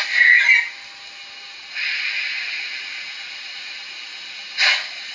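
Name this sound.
model locomotive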